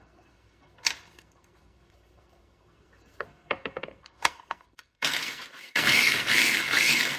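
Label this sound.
food processor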